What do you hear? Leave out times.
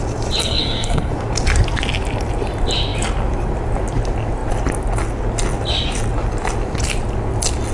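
A person chewing rice and curry close to the microphone, with wet lip-smacking and many irregular sharp mouth clicks.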